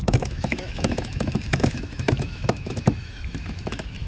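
Spinning reel being wound in to bring a hooked mackerel to the kayak: a run of irregular clicks and ticks over a steady low rumble.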